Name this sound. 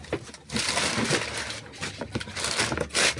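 plastic bag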